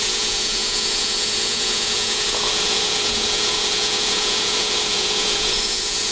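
Belt grinder running while the edge bevel of a forged 4140 steel hatchet head is ground against the abrasive belt: a steady high hiss of steel on the belt over a steady motor hum.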